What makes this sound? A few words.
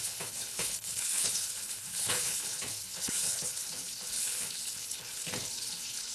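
sizzling saucepan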